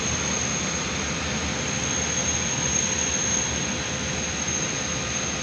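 Freight train of open wagons rolling past at slow speed: a steady rumble with a thin high whine over it.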